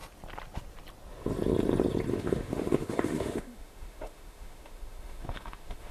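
Close-miked eating sounds: wet chewing clicks of noodles, then a two-second slurp of spicy broth from a ladle about one and a half seconds in, then more chewing.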